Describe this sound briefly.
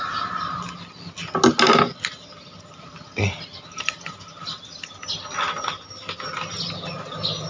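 Handling noise from reassembling a spinning reel: small metal clicks and clinks of reel parts and tools.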